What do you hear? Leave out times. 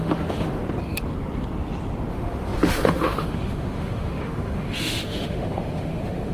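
Seawater sloshing and splashing close to the microphone over a steady low rumble.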